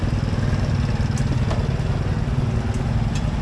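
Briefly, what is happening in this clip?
A small engine runs steadily close by, giving a low, even hum. A few light clinks come from a spoon in a metal mixing bowl.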